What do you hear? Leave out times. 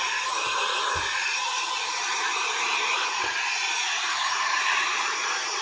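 Electric heat gun blowing steadily, heat-shrinking window tint film to fit a large curved glass window. A few soft bumps sound underneath.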